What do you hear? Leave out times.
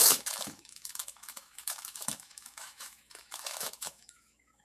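Plastic card sleeves crinkling and rustling as a trading card is slid into a sleeve.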